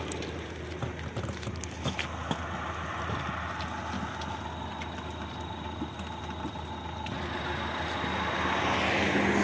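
A road vehicle passing on the highway, growing louder over a few seconds and loudest near the end before fading, over a steady low engine hum.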